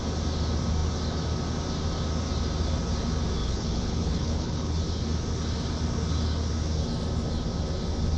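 Steady low machine hum with a hiss over it, unchanging throughout.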